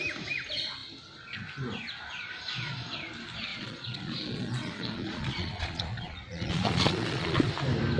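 Birds chirping: a long run of short, repeated chirps, several a second. Near the end the chirping gives way to a louder low hum with a couple of sharp knocks.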